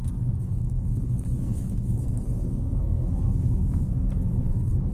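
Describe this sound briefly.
A car's engine and tyre road noise heard from inside the moving car's cabin.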